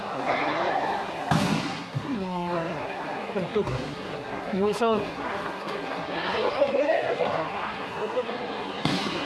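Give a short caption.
A volleyball being struck by hand.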